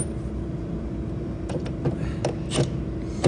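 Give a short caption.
Metal tools and fittings clinking and knocking as parts are handled on a truck's fuel pump.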